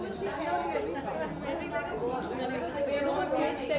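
A group of people chattering over one another, several voices talking at once with none standing out.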